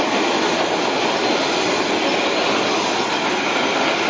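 Keihan Ishiyama-Sakamoto Line train running past close by: a loud, steady noise of steel wheels on the rails and the running gear.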